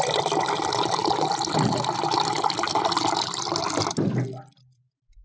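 Water dispenser running, water pouring into a container for about four seconds and then tailing off. A faint low thump follows about a second later.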